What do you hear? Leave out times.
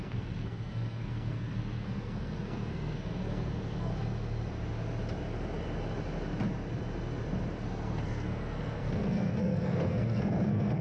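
LS compact tractor's diesel engine running steadily while it back-blades snow, its front loader bucket dragging over packed snow and ice.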